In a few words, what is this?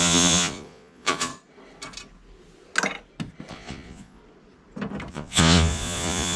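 power drill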